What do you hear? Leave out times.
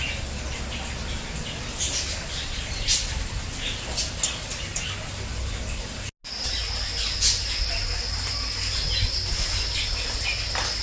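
Outdoor background of scattered bird chirps over a steady low hum.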